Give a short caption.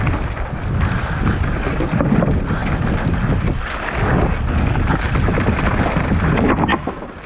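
Wind buffeting the microphone of a mountain bike descending fast, with the tyres rolling over rocky ground and the bike clattering over bumps.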